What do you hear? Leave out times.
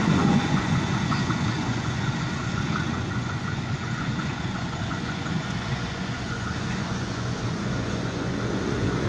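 Diesel-hauled passenger train passing close by.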